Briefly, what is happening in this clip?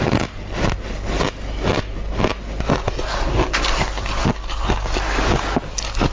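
Coarse refrozen shaved ice crunching and crackling as hands dig and squeeze through it and it is bitten, in dense irregular crackles throughout.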